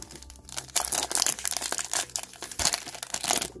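Foil wrapper of a trading card pack crinkling as it is handled, a dense run of irregular crackles that dies away near the end.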